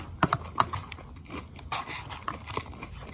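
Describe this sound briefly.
A person chewing and biting crunchy food right at the microphone, with frequent irregular crunches.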